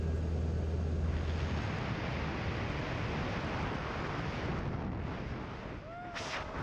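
Loud wind rushing through the open door of a small jump plane at altitude. A low steady engine drone drops away about half a second in as the rushing swells.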